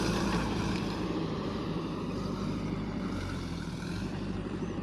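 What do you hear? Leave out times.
JCB 3DX backhoe loader's diesel engine running steadily as the machine drives, its pitch stepping up and down with the throttle.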